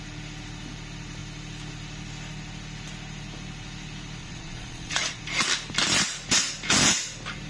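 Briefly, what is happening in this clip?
A steady low mechanical hum in the background with a few light tool clicks.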